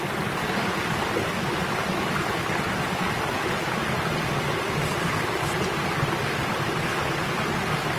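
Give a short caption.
Steady rushing of flowing river water at a lock.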